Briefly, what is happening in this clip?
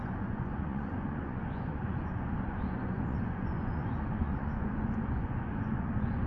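Steady outdoor background noise on a bald eagle nest-cam microphone, with faint, brief bird calls scattered through it.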